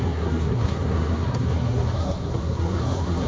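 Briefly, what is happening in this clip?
Steady low machine hum like an engine idling, with a few light clicks and knocks from handling the equipment.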